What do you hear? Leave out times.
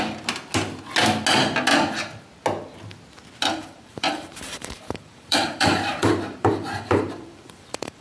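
Irregular knocks, clunks and scrapes from hands and tools handling the panels and parts of an old LG front-loading washing machine.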